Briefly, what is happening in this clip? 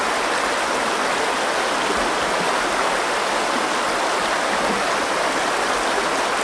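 Shallow river water flowing over a rocky bed, a steady rushing and babbling.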